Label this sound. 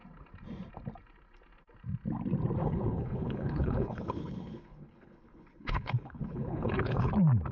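scuba regulator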